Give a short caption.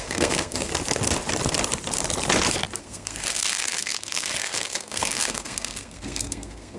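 Paper food wrappers, a paper takeaway bag and cardboard burger boxes crinkling and rustling as McDonald's food is unpacked, in irregular bursts with brief lulls.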